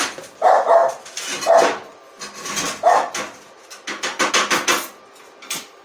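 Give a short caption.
Stick-welding arc from a basic-coated LB52U electrode, crackling and hissing in several stretches.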